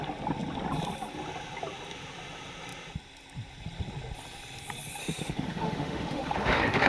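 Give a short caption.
Scuba diver breathing through a regulator, heard underwater: long gurgling rushes of exhaled bubbles alternate with quieter inhalations, about three full breaths.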